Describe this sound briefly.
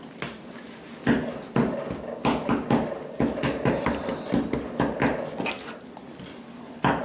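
Metal fork stabbing raw chicken thighs on a cutting board: a run of sharp taps and knocks as the tines go through the meat and strike the board.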